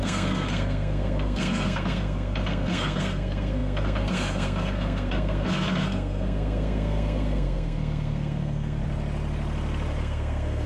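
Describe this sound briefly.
Compact tractor engine running steadily while the front loader's pallet forks dig into a packed pile of old hay.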